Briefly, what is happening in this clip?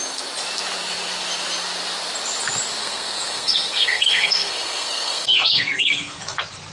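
Birds calling in woodland: scattered short high chirps.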